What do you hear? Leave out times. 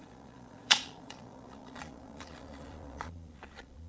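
Paper sticker sheets and a small cardboard box handled and opened by hand.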